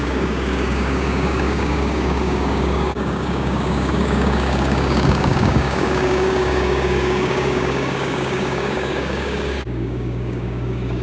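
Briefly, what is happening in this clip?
Bobcat T650 compact track loader's diesel engine running steadily, with a steady tone over the low engine sound. The sound changes abruptly a few times.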